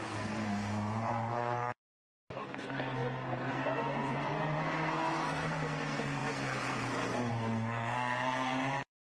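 Rally cars, small Peugeot 106 hatchbacks, taking a tight corner one after another at racing pace. Each engine note falls as the car slows for the bend, then rises again as it accelerates away. The sound cuts out completely for about half a second twice.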